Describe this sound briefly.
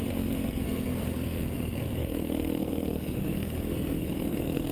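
Onboard sound of a Suzuki DR-Z's single-cylinder four-stroke engine running under throttle at speed.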